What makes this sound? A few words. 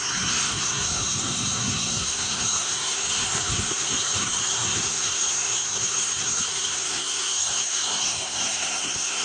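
rotary tool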